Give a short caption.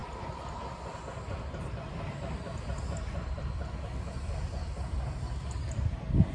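Steady low outdoor rumble, slowly growing louder.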